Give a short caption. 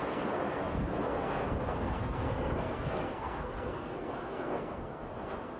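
Jet engines of an Airbus A321-211 airliner on final approach, a loud steady rush of engine noise as it flies past.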